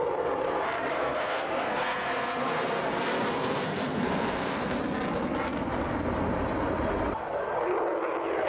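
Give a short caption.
Loud jet noise from an F-16 fighter flying an aerobatic display, rising and falling in a sweeping whoosh as the jet turns and changes distance.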